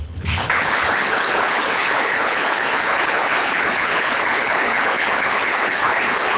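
Audience applauding, starting suddenly about half a second in and holding steady.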